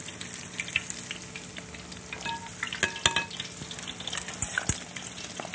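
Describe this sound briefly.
Battered broccoli deep-frying as tempura in hot oil: a steady sizzle with crackling bubbles, broken by a few sharp clicks.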